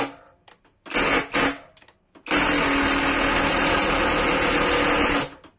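Topshark 18 V cordless impact driver running in reverse, backing a long screw out of a block of wood: a few short bursts, then a steady run of about three seconds, then another short burst near the end.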